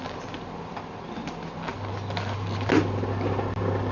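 Handling noise: one sharp tap about two and a half seconds in, over a faint steady low hum.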